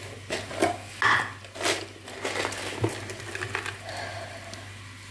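Crinkling and sharp crackling as cardamom pods are handled and cracked to go into the halwa syrup: a cluster of about a dozen crackles and clicks, the loudest about a second in, dying away by about four seconds, over a faint steady low hum.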